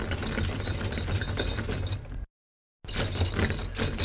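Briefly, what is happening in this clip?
Metal chains rattling and clinking in quick, irregular jangles over a low rumble.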